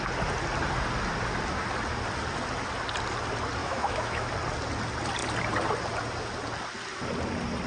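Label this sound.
river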